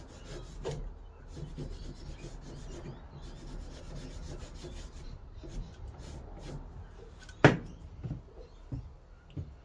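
Scandi-ground knife blade stroked back and forth on a leather strop loaded with polishing compound, a run of soft rubbing strokes that stropps off the last fine burr from the edge. About seven and a half seconds in comes one sharp knock, followed by a few lighter taps.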